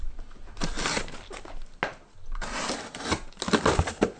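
Cardboard box being opened by hand: tape tearing and cardboard flaps scraping and crinkling in several rasping bursts, with a few sharp knocks near the end.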